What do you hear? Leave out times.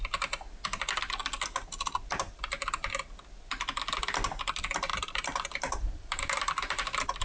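Typing on a computer keyboard: quick runs of keystroke clicks broken by short pauses between words and phrases.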